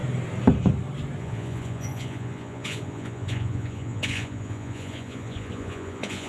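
Scattered short knocks and clicks of kitchenware being handled: a plate of rice and a mortar of sambal picked up and carried, with about five separate knocks.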